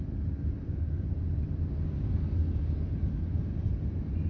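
Steady low rumble of a vehicle driving, heard from inside its cabin: engine and road noise.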